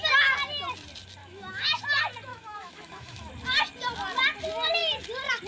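Young children's voices calling out and chattering while they play, in three clusters of high-pitched calls with short gaps between them.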